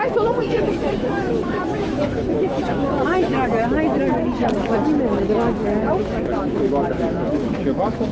Piața Sfatului, Brașov, Romania - 2016 Christmas in Brasov - Christmas Fair 1
A recording of a Christmas fair in the man square of the city, back in a time where many people could get crowded together...and when coughs didn't freak anyone out :) Recorded with Superlux S502 Stereo ORTF mic and a Zoom F8 recorder.
România